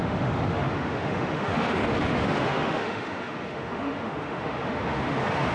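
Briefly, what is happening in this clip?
Sea surf breaking on the shore.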